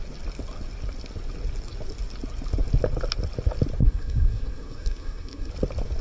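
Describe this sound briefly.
Underwater sound picked up by a camera in the sea: water swishing and gurgling around the housing, with many scattered sharp clicks.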